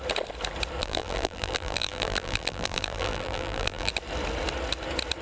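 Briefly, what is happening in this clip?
Riding noise picked up by a handlebar-mounted camera on a road bike in a moving pack: a steady low wind rumble over the microphone and tyre and road noise, with many sharp clicks and rattles from the bike and mount over the road surface.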